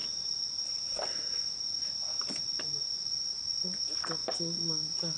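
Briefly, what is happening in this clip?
A steady high-pitched drone of night insects.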